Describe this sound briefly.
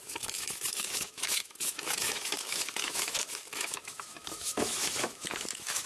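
Paper leaflets and plastic packaging crinkling and rustling as they are handled and a leaflet is unfolded, a continuous run of small crackles.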